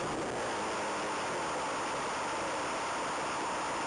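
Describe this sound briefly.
Suzuki motocross bike's engine revving up and down as it is ridden hard, heard close up from a camera mounted on the bike, loud and constant with its pitch rising and falling as the throttle is worked.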